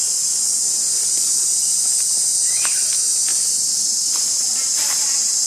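Steady, high-pitched chorus of insects buzzing without a break, with a few faint clicks and rustles in the middle.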